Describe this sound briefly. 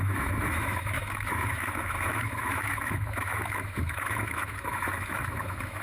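Water rushing and splashing around the nose of a surfboard as it slides through small whitewater, picked up close by a microphone at water level on the board.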